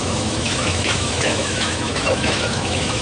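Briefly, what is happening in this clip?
A water tap running steadily into a sink, with a few short clinks now and then.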